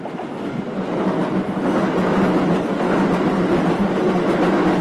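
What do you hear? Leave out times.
Electric commuter trains passing over a level crossing at speed, wheels clattering over the rail joints.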